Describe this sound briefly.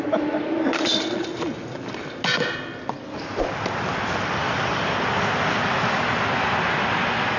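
Discs striking a metal disc golf basket.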